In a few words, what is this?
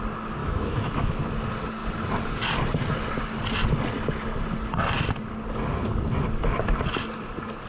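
kayak paddle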